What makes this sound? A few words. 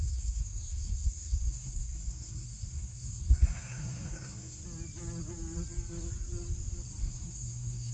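sheep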